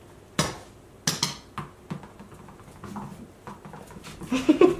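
Puppy play on a hardwood floor: several sharp clacks on the floor in the first two seconds, then a short, wavering, high squeal a little before the end.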